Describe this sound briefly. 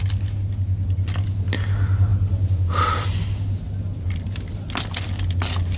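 Metal clinking and jangling: a long run of sharp, irregular clicks and chinks over a low steady hum.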